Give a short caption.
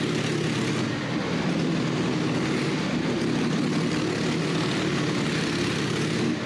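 Motorcycle engine running continuously as the bike circles the vertical wooden wall of a wall-of-death drum, its note holding fairly steady with brief small dips.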